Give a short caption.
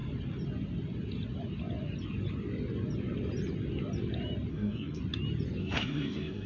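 Outdoor ambience of small birds chirping, short high calls repeated over and over, above a steady low rumble.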